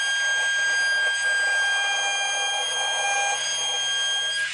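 Handheld wood router running at full speed with a steady high whine as it flush-trims the overhanging edge of a face frame against the plywood cabinet side. Near the end the motor is switched off and winds down.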